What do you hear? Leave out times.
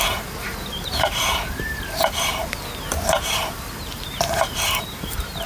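Kitchen knife dicing pickles on a wooden cutting board.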